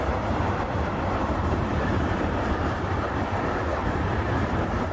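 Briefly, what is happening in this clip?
Long electric-hauled intermodal freight train of container wagons running through at speed.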